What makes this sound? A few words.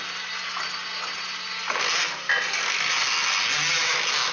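toy saw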